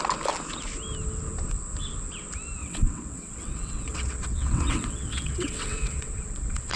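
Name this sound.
bird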